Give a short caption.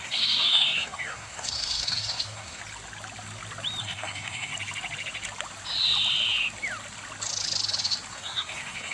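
Songbirds calling over a shallow stream flowing across rocks.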